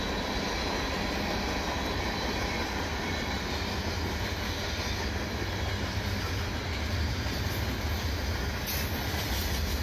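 A CN mixed freight train's cars rolling past fast on steel wheels: a steady, heavy rumble of wheels on rail.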